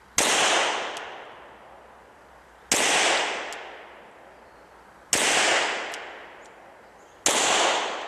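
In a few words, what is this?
pistol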